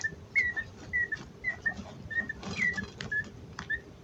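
A peafowl chick's soft whistled peeps: short, quiet calls repeated about twice a second, some rising then dropping in pitch.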